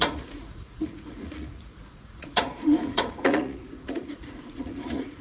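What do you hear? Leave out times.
Blade tensioner handle on a Woodland Mills HM122 band sawmill being cranked to tension the band blade: about half a dozen irregular sharp clicks with short faint creaks between them.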